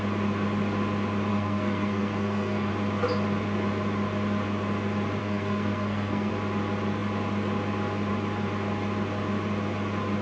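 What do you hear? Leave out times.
Steady low electrical hum, as from a running kitchen appliance.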